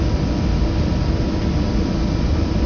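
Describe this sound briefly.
Steady low rumble with a faint, even hum running through it: the background noise of a large indoor arena. No hoofbeats stand out.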